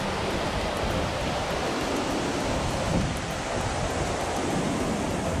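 Steady roar of falling water from the Uchan-Su waterfall in full flow.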